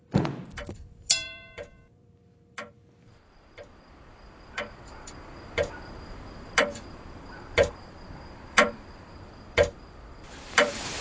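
Clock ticking steadily about once a second, over a faint high steady whine. A few soft knocks and a short ringing tone come before the ticking begins.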